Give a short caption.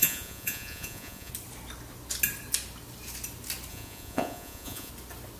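Knife and fork clinking and scraping on plates as people eat, in scattered sharp clicks.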